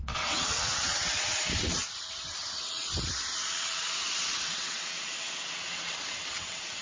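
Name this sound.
angle grinder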